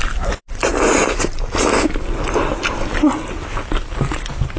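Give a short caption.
Close-miked eating sounds: biting and chewing braised meat on the bone, crunching through cartilage, with many small wet mouth clicks.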